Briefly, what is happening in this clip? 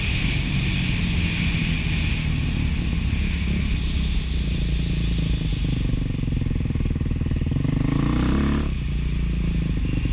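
Beta 500 dual-sport motorcycle's single-cylinder four-stroke engine running through an FMF 4.1 muffler, heard close up from the rider's position while riding. Engine speed climbs several times and drops back with each gear change.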